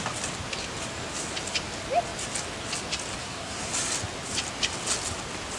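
Steady outdoor background hiss with scattered soft rustles and clicks, and one brief rising chirp about two seconds in.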